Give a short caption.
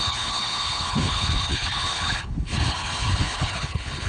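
Cordless drill driving the screw of a One-Jack lifting jack through a 7/8 socket, its motor whining steadily under load.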